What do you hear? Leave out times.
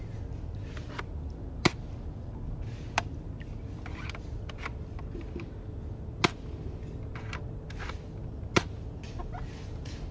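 A plastic toy rifle being handled and dipped in a shallow pond.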